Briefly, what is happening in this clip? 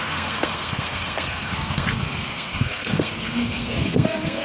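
Loud, steady, high-pitched chorus of summer insects, unbroken and dense, with a few low thumps and clicks of footsteps and handling.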